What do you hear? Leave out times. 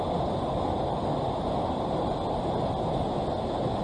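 Steady rushing roar of a river cascade of white water, close to the microphone.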